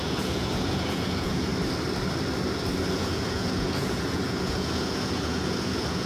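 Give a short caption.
Engines and propellers of a turboprop airliner running steadily, heard from inside the passenger cabin as a constant loud drone.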